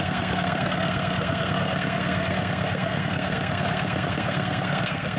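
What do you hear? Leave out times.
Engine of a small crawler-mounted well-drilling rig running steadily while it drills.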